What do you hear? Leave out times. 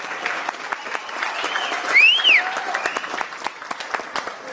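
Audience applauding and cheering.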